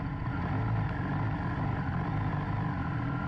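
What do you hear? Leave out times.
BMW F800GS parallel-twin engine running on an off-road track, heard from a camera mounted on the bike, over a steady rush of wind and tyre noise on gravel.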